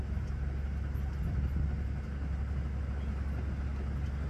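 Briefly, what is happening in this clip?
Heavy diesel engine running steadily.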